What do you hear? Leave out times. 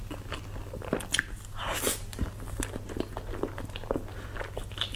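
Close-miked biting and chewing of soft sponge cakes with a green cream filling, a dense run of short mouth clicks and smacks. A steady low hum runs underneath.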